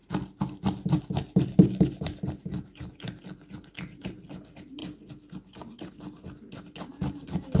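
Plastic spoon stirring and scraping through shaved ice and toppings in a plastic cup of halo-halo: quick clicks and scrapes, several a second.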